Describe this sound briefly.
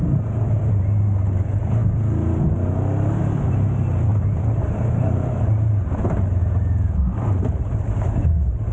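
Motorcycle engine running steadily while riding along a dirt track, heard as a continuous low rumble.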